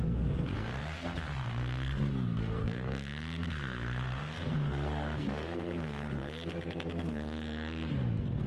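Small pit bike engines revving hard as the bikes race round a dirt track: the engine note climbs and drops back over and over, roughly once a second, as the riders open and shut the throttle through the turns and jumps.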